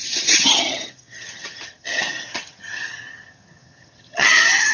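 Sniffing and breathing close to a phone microphone, with the phone rubbing against a flannel shirt; a short, louder breath or burst comes near the end.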